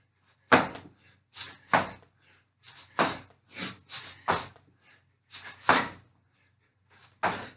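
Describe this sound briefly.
A man doing hand-release push-ups.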